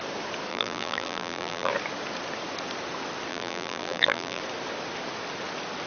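Underwater ambience picked up by a submerged camera: a steady hiss with scattered faint clicks and a few louder pops, the loudest about four seconds in.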